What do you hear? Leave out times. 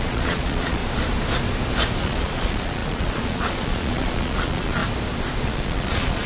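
Prismacolor pencil stroking across paper as a sketch is shaded: short, high scratching strokes in quick bunches.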